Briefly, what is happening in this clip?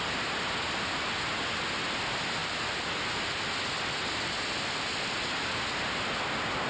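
Loud, steady wind rush buffeting the microphone of a camera mounted on the front hood of a Porsche 911SC race car at track speed.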